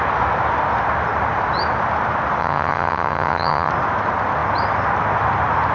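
Steady outdoor hiss, with three short, high, rising bird chirps at about one and a half, three, and four and a half seconds in.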